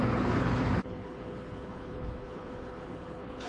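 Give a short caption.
Diesel farm tractor engines running steadily.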